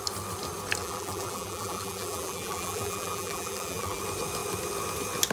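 Electric stand mixer running steadily, its flat beater turning through cookie dough with chocolate chips. The mixer stops with a click about five seconds in.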